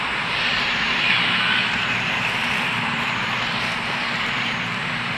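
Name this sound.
ambience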